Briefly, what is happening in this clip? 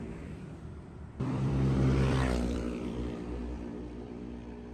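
Honda SH 150i scooter's single-cylinder engine riding past and pulling away, its note falling in pitch and fading.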